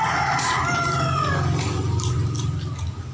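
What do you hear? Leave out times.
Close-up mouth smacking and chewing clicks from eating fish curry by hand.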